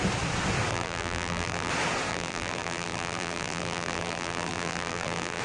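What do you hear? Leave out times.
Heavy rain falling in a steady hiss, with muddy runoff water rushing over a gravel street.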